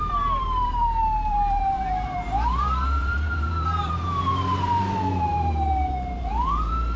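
Fire truck siren wailing in slow cycles, each a quick rise in pitch followed by a long fall. New cycles start about two and a half and six and a half seconds in, over a steady low engine rumble.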